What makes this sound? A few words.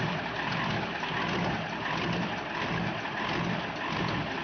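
truck engine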